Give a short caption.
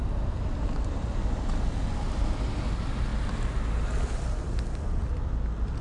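City street ambience: a steady low rumble of passing traffic.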